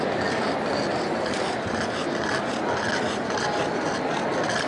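Short-skulled (brachycephalic) dog breathing noisily, with snorting and snoring sounds on each breath. This is the audible sign of breathing affected by an obstructed upper airway.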